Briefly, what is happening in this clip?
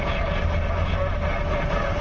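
Heavy machinery running: a steady, loud diesel engine drone with a constant whine over it.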